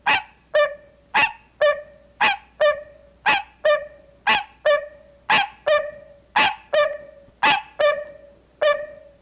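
A hybrid green × barking treefrog and a barking treefrog calling in alternation: short, honking barks, about two a second, the hybrid's voice higher-pitched than the barking treefrog's.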